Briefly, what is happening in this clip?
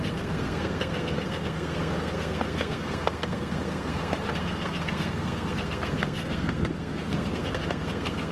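Miniature railway train running along the track, heard from an open passenger wagon: wheels clicking and rattling over the rails over a steady low drone from the train.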